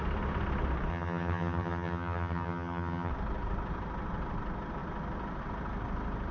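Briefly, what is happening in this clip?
Car engine running steadily at low revs.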